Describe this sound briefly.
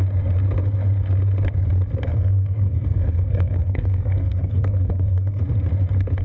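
Steady, loud low rumble of wind and road vibration picked up by a seat-post-mounted GoPro Hero 2 on a moving bicycle.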